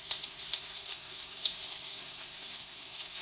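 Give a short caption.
Meat sizzling on a small stainless-steel tabletop grill plate, a steady hiss.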